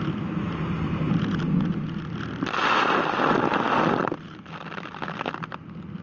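Small armoured patrol boat running fast through waves: steady engine and hull noise with rushing water. About two and a half seconds in, a loud rush of spray sweeps over the bow and close to the microphone for about a second and a half, followed by crackling of water droplets.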